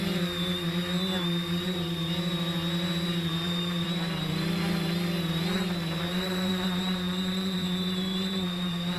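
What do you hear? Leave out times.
Quadcopter's four 2812 980KV brushless motors and 1045 propellers whining steadily as heard from the camera on its frame, hovering under GPS position hold.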